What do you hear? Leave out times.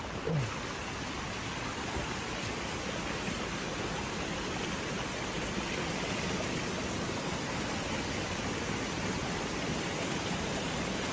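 Shallow rainforest stream running over rocks.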